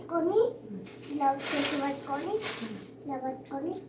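A young child and a woman talking, with a thin plastic bread bag crinkling for about a second and a half in the middle.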